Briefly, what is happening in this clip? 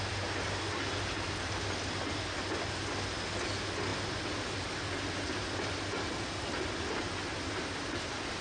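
Freight train of covered hopper cars and container flatcars rolling past, its wheels knocking irregularly over rail joints against a steady rushing noise.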